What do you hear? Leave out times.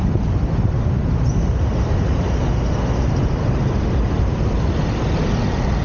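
Steady road-traffic noise of passing cars and buses.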